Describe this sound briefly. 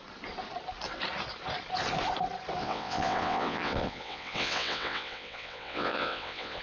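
Footsteps and the rustle and snap of twigs and undergrowth as someone picks their way down a steep, overgrown bank into a stream bed, in irregular crunches and brushes.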